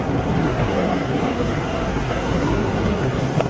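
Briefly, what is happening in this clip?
Steady street vehicle noise: a car engine running nearby with an even low hum.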